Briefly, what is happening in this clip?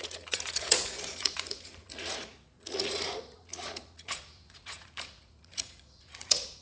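Hard plastic parts of a remote-control dinosaur toy clicking, tapping and rattling as they are handled and fitted together, in irregular bursts.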